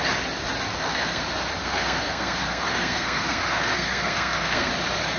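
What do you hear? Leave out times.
Wire mesh welding machine running.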